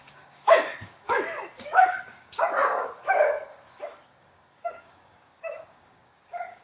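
A dog barking repeatedly: a run of loud barks in the first half, then four shorter barks about a second apart.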